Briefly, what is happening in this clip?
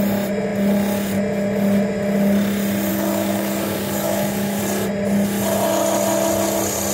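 Record Power wood lathe running with a steady hum while a turning chisel cuts a spinning walnut blank, a rough scraping hiss of shavings that rises and falls with the cut.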